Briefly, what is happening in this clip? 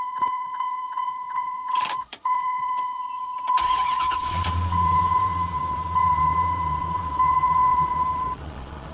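2003 Dodge Ram 1500 started with the driver's door open. The door-ajar warning chime dings rapidly.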